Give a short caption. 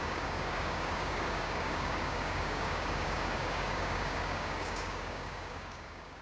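Roller conveyor of a pipe-handling line running as an insulated pipe rolls along it: a steady, loud mechanical noise with a low hum and a few light clicks.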